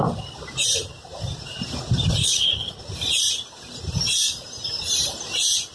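A high chirp repeating steadily, about once a second, from a small animal.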